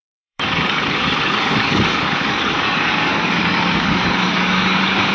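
Heavy diesel engine running steadily at low revs, with a steady hum coming in about three and a half seconds in.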